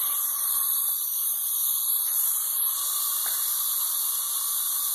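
Compressed air hissing steadily as it flows from the compressor hose into the pneumatic PVC cannon's pressure chamber, recharging it toward 110 psi, with a faint steady whistle in the hiss.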